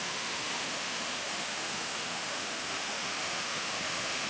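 Water of a jungle waterfall rushing and splashing in a steady, even rush with no break.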